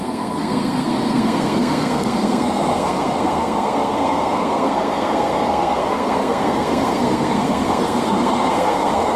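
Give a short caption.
Electric multiple unit (EMU) local train running past at speed.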